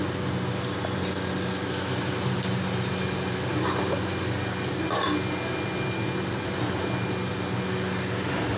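Urad dal vadas sizzling and bubbling steadily as they deep-fry in hot oil in a kadhai, over a low flame. A few light clicks come through, the sharpest about five seconds in.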